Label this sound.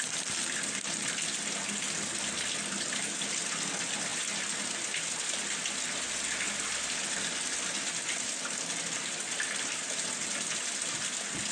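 rushing noise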